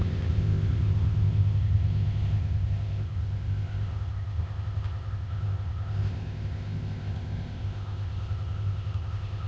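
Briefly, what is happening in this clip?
Honda Talon 1000R side-by-side's parallel-twin engine running through an Evolution Powersports slip-on exhaust on a short rip: revs rise and fall as it drives past.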